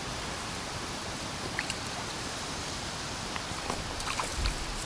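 Steady outdoor hiss of wind and lake water at the bank, with a few short ticks and splashes about two seconds in and again around four seconds in, while a hooked fish is played close in on a float rod.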